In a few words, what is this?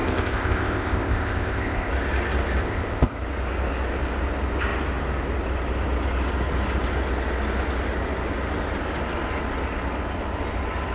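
freight train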